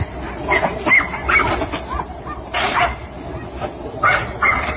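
Podenco hunting dog giving faint, repeated short whines and yips at irregular intervals, with one sharp click about three seconds in.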